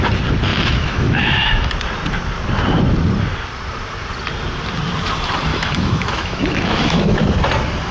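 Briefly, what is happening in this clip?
Wind on the microphone over the steady rumble of a bicycle's tyres rolling on a paved trail, with a few short clicks and knocks along the way.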